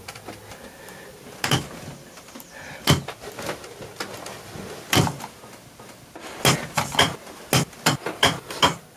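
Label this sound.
knocking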